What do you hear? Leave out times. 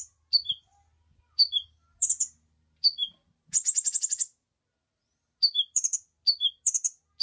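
Crimson sunbird calling.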